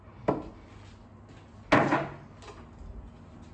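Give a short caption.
Glass jars knocking and clinking against each other and a wooden benchtop: about five sharp knocks.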